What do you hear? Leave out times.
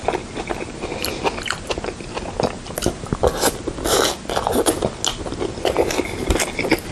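A person chewing a mouthful of toasted tomato sandwich: repeated crunches of toasted bread between quieter chewing.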